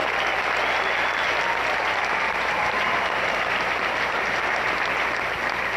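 A large theatre audience applauding steadily, with thick continuous clapping throughout.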